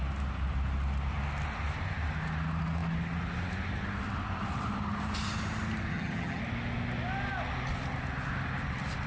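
Low, steady rumble of vehicle engines running at idle, their pitch drifting slightly. A short hiss comes about halfway through.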